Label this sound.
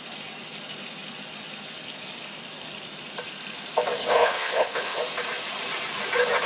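frying butter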